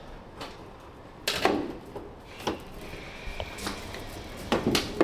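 Irregular knocks and scrapes as a heavy steel-wire-armoured (SWA) cable is pulled and handled against the wall-mounted tray and pipework, with one louder knock about one and a half seconds in and a run of them near the end.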